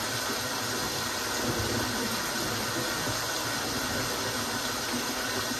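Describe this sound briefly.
Steady rain falling, an even hiss that holds the same level without breaks.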